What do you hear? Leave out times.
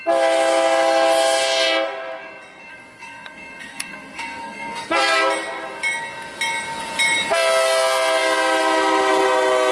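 Nathan K3LA five-chime air horn on a BNSF Dash 9 locomotive sounding a series of loud chord blasts.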